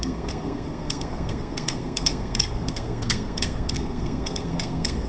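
Foil pouch of a Xiaomi phone battery being pried and torn open with tweezers, crinkling and crackling in irregular sharp clicks that come thickest in the middle.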